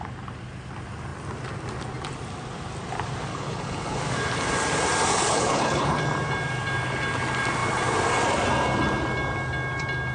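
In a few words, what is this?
crossing bell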